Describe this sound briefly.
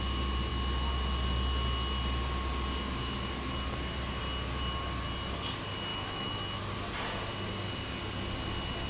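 Steady machinery drone of a running package membrane bioreactor sewage treatment plant, with pumps and aeration blowers, carrying a thin steady high whine over a low hum.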